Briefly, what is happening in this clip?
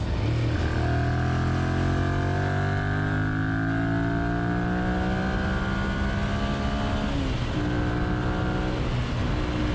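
2011 Ducati Monster 696's air-cooled L-twin engine accelerating hard, its pitch climbing in steps with short breaks at the gear changes.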